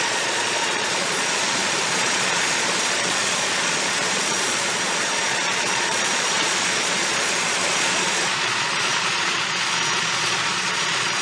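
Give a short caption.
Jet engines running steadily: a broad, even rush with high whining tones over it. The mix shifts abruptly a few times.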